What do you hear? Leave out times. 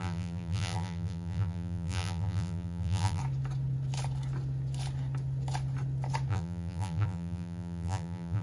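Kitchen knife chopping a bundle of green herb stems on a wooden chopping board.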